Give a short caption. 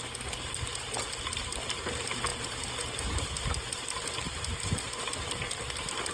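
Hand-pushed seeder rolling along a soil bed, its wheels and seed-metering roller giving a steady run of small clicks and rattles.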